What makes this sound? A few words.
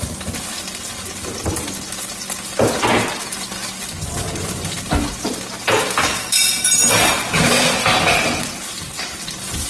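frying pan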